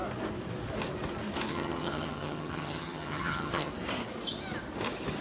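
Rumbling, knocking handling noise from a body-worn action camera jostled as a child runs and climbs through a play-place jungle gym, with short high squeals now and then.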